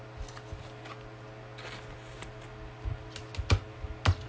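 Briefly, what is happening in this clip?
Scattered light clicks and knocks, about a dozen at irregular intervals.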